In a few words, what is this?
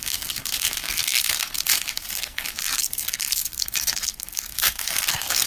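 card pack wrapper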